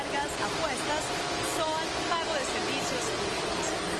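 Steady rush of air from the blowers of lottery ball machines, with light balls rattling about inside the clear acrylic chambers. A voice is heard over the noise.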